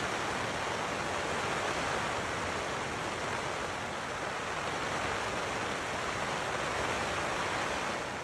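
Heavy rain falling on the fabric of a Trailstar tarp shelter, heard from inside: a dense, steady hiss that cuts off suddenly near the end.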